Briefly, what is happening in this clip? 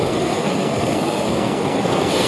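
Mountain torrent rushing steadily over rocks.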